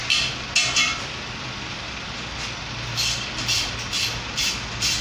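Ratchet wrench tightening bolts on a metal wall-mounting bracket: short bursts of ratchet clicking on each back-stroke. There are three bursts in the first second, then a run of about five at roughly two a second from about three seconds in, over a steady low hum.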